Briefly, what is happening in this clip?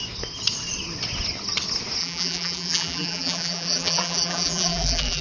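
Insects chirring steadily in a fast, continuous pulse, high in pitch.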